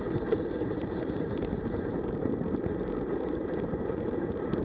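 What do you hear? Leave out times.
Steady rush of wind and road noise on a bicycle-mounted camera's microphone, riding at about 40 km/h.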